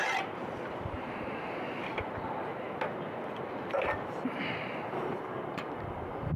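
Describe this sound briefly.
Piercing saw cutting through a metal tube held in a vise, with fast, even back-and-forth strokes.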